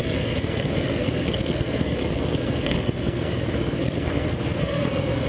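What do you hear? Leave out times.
Racing lawn mower engine running steadily under load, heard from on board the mower, with other racing mowers' engines mixed in.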